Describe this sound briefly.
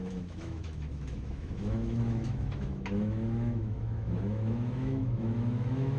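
Race car engines revving, their pitch climbing and dropping again and again as they accelerate and lift off.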